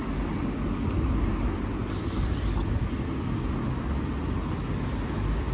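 A steady, low rumbling outdoor noise.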